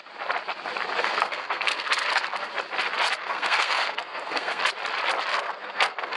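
Skis sliding and scraping over groomed snow on a downhill run, mixed with wind rushing over the microphone: a continuous hiss broken by many short scrapes.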